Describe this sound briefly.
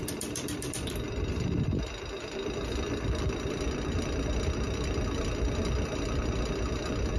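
Hampton Bay Genoa ceiling fan running, a steady low hum with the blades whooshing round.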